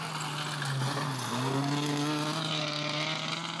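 Rally car engine running at high revs as the car comes down a gravel stage, getting louder as it nears; the revs dip briefly about one and a half seconds in and climb again. The sound cuts off abruptly just before the end.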